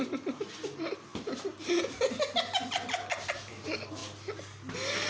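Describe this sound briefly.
Laughing and giggling in many short pitched bursts of voice, some rising in pitch, over a steady low hum.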